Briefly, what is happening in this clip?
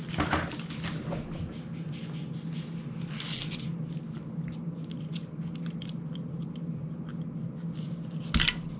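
Small clicks and rustling of an FPV cinewhoop drone's frame and antenna parts being handled and worked on by hand, over a steady low hum.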